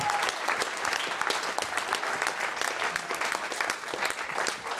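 A room of guests applauding: many hands clapping at once in a dense patter that thins out and fades near the end.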